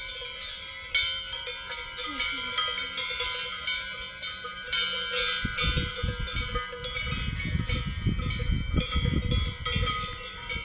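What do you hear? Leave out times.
Many cowbells on grazing cows clanging unevenly and overlapping, the bells ringing at several different pitches.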